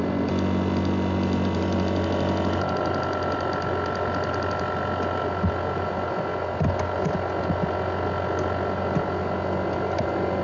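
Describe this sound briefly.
ASUS X543UA laptop's cooling fan running with a steady whir and a few fixed whining tones, the jet-engine-like noise of the broken-down laptop. Irregular sharp clicks and taps sound over it.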